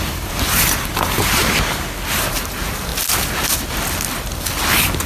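Hands rustling through forest leaf litter and twigs, with a few sharper crackles.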